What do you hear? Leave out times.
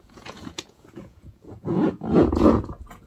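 Packing sounds: rustling and crinkling of bags and clothes in irregular bursts, with occasional sharp knocks from a hard-shell suitcase being handled.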